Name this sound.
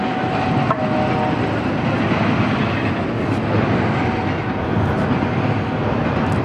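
freight train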